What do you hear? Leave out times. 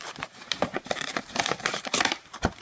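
Action-figure packaging, its clear plastic blister and card, being crinkled and torn open by hand: irregular crackling and rustling with a few short pauses.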